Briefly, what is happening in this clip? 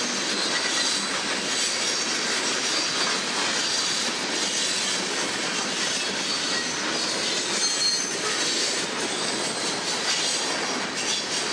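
Freight cars (covered hoppers and tank cars) rolling past at close range: steel wheels clattering over the rail joints with a high-pitched wheel squeal.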